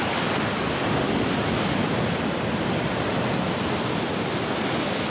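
Sea surf breaking and washing up the sand: a steady rush of waves and foam.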